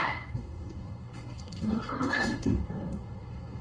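Young puppy barking: a short bark at the very start and a clearer, higher bark about two seconds in.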